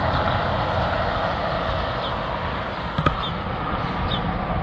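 Low rumble of a passing road vehicle, fading steadily as it moves away, with a single sharp click about three seconds in.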